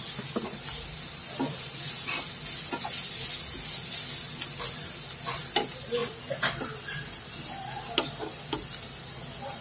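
Chopped onions sizzling in hot oil in a non-stick kadai while a wooden spatula stirs them, scraping and tapping against the pan. The sizzle drops noticeably about six seconds in.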